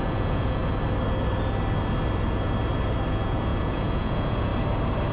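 Helicopter in flight heard from inside the cabin: a steady low rotor drone with a constant high engine whine over it.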